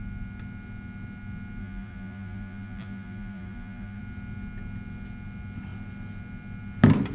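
Steady electrical hum made of several fixed tones. Near the end comes one loud thunk as a metal gallon paint can is set down on a wooden worktable.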